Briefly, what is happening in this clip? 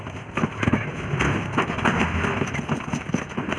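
Cardboard speaker boxes being handled, with repeated taps, knocks and flap rustles.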